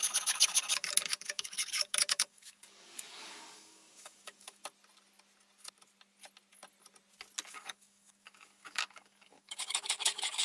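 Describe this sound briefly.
A hand blade shaving a wooden strip in rapid back-and-forth strokes, coming in several runs with short pauses between them.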